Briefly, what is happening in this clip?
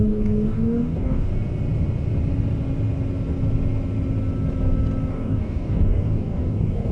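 Class 197 diesel multiple unit's underfloor MTU diesel engine pulling under power, heard from inside the carriage.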